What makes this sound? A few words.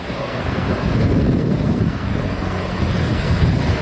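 motorcycle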